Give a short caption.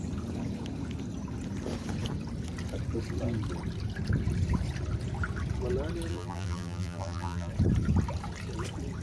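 Shallow water flowing steadily through a concrete drainage ditch, trickling and lapping around debris.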